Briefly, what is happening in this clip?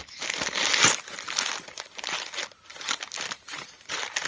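A Great Dane tearing at Christmas wrapping paper with his mouth and paws: irregular bursts of crinkling, rustling and ripping paper.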